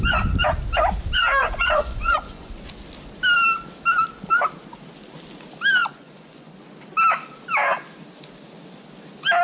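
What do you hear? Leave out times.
Rabbit hounds barking and yipping in many short, high cries, some bending in pitch.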